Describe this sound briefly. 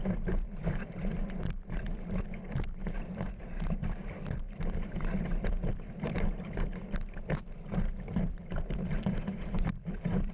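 Kiteboard planing over choppy water, heard from a camera mounted on the board: a steady low rumble of wind buffeting the microphone and water rushing under the board, with irregular knocks as it hits the chop.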